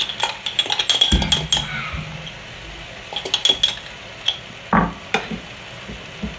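Metal spoon scraping out a small glass jar of pesto, clinking against the glass in quick clusters of clicks, with a couple of dull knocks, then stirring into mashed potato in a bowl.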